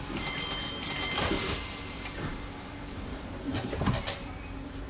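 Class 507 electric multiple unit's sliding passenger doors closing at a station stop. Two short high-pitched tones with a hiss sound about half a second and a second in. A cluster of knocks follows about four seconds in as the doors shut.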